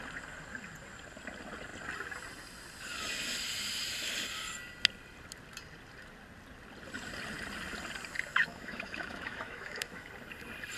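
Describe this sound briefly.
Scuba diver breathing underwater through a regulator: a hiss and a rush of exhaled bubbles come in turn.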